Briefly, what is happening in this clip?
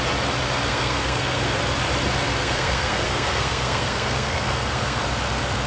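2023 Audi RS7's 4.0-litre twin-turbo V8 on the move, first a low steady hum.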